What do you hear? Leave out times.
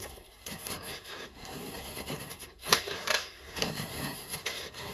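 Drawknife shaving a wooden axe handle held in a shaving horse: a run of short, irregular scraping strokes as the blade peels shavings off the wood.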